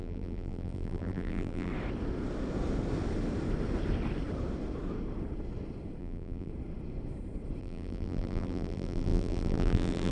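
Steady rush of airflow buffeting an action camera's microphone on a paraglider in flight.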